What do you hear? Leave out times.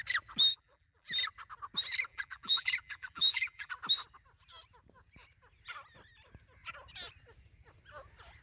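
Grey francolin (teetar) calling.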